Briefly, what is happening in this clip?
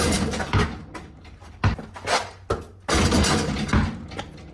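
Basketball bouncing and slapping on a concrete driveway, mixed with sneaker landings and knocks against the hoop during 360 dunk attempts, coming as loud irregular thumps.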